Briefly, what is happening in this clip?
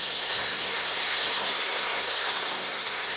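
Compressed-air blow gun giving a steady hiss as it blows rust and debris out of a rusted cylinder head, clearing the head-bolt recesses so a socket can reach the bolts.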